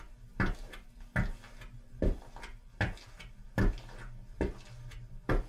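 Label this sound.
footsteps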